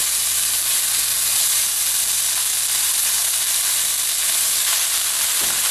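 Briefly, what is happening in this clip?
Raw ground turkey sizzling in hot vegetable oil in a large stainless steel frying pan, a steady even hiss.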